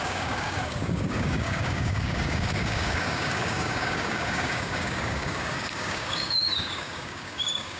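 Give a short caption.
Motorcycle running steadily while being ridden, its engine mixed with a constant rush of wind and road noise.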